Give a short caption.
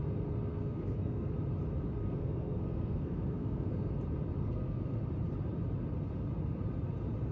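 Steady low roar inside the cabin of an Airbus A320 on approach to landing: engine noise and the rush of air over the extended flaps, heard from a window seat.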